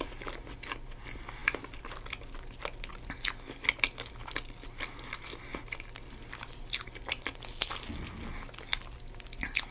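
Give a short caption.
Close-miked eating of chocolate cake with caramel sauce and whipped cream: chewing and mouth sounds with many irregular sharp clicks.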